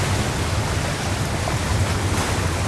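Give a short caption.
Steady rush of wind and choppy sea water, with a low steady rumble underneath.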